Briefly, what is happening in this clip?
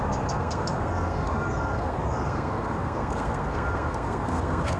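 Outdoor park ambience.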